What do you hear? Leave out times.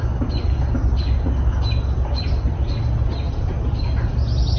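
Outdoor ambience: small birds chirping in short, repeated high notes.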